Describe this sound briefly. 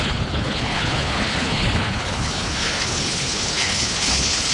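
Waterfall's steady rush of falling water close by, with wind buffeting the microphone.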